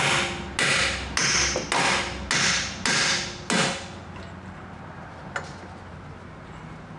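Ball-peen hammer striking the end of a splined strut-to-knuckle bolt on a 2016 Camaro's front strut to drive the tight bolt out: seven sharp metallic blows a little over half a second apart, each ringing briefly. The blows stop about three and a half seconds in.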